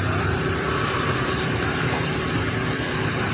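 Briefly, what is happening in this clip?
Car engine running nearby.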